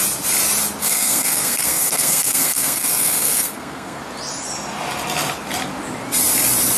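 Aerosol spray-paint can hissing in bursts as paint is sprayed onto a cement pot: a short spray, then a longer one of about two and a half seconds, and after a pause of nearly three seconds another of about two seconds.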